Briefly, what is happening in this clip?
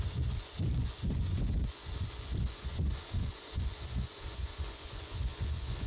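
MIG welder laying a string of short stitch welds on sheet steel, each a brief crackling burst with short gaps between.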